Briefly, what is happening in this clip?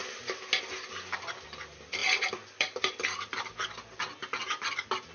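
Steel ladle stirring and scraping wet onion-tomato masala in an aluminium pressure cooker, with many quick clinks and scrapes against the pot over a sizzle of the masala frying.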